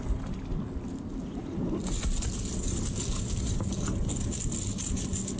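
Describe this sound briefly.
Small boat outboard motor running steadily at trolling speed.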